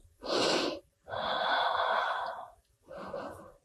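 A woman's soft, audible breaths: a short breath about half a second in, then a longer breath lasting over a second, and a faint short breath near the end.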